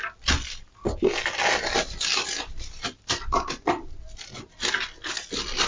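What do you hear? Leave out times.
Clear plastic wrapper crinkling and rustling in irregular bursts as firecracker packs are wrapped by hand.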